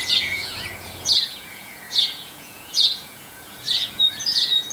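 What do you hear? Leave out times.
European goldfinches twittering.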